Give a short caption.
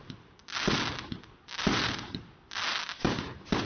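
Firework display.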